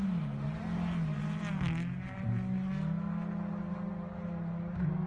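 Rally car engines revving up and down through snowy corners. The engine pitch dips and climbs over the first few seconds, with a loud rush about two seconds in as a car passes close, then holds a steadier note.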